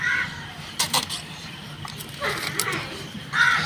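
A crow cawing a few times in short, harsh calls, with a couple of light clicks about a second in.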